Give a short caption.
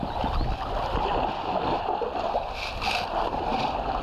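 Shallow river current rushing and splashing around a paddled canoe, with a few faint knocks.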